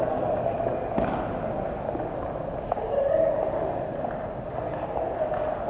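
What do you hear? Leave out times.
Sparse sharp clicks of a celluloid ping-pong ball striking paddles and tables.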